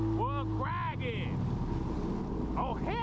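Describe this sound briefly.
Jet ski engine running at speed over choppy water, with spray and wind noise.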